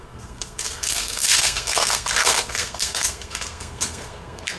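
Trading-card pack wrapper crinkling and rustling as a pack of Panini Mosaic football cards is opened. The rustling starts about a second in and lasts a couple of seconds, with a small click near the end.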